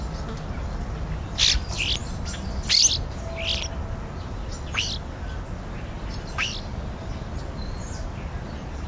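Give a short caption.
European starlings giving short, sharp, high calls, one or two at a time and scattered throughout.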